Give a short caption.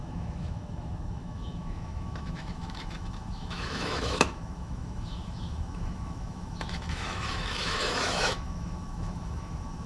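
Metal slotted skimmer scraping through the foam on boiling pomegranate juice in a large aluminium pot, in about five long strokes, with three sharp metal clinks, over a steady low rumble.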